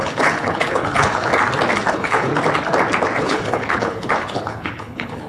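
Audience applauding: many hands clapping irregularly, dying away near the end.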